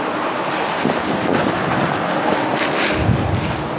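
Wind buffeting the microphone: a steady rush with a low rumbling gust near the end. A few brief scuffing noises come about a second in.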